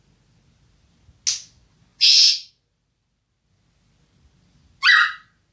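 African grey parrot giving three short calls: a faint one, then a loud rasping call, then a loud squawk near the end.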